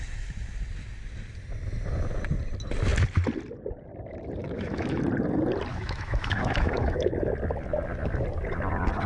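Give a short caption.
Wind and sea hiss at a boat's edge.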